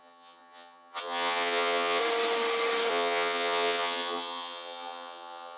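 Electric vacuum cleaner switched on with its wand inside the inner pot, running with a steady whine for about three seconds, then switched off and winding down.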